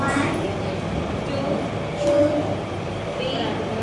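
A voice calling out a few short phrases over a steady background rumble of room noise.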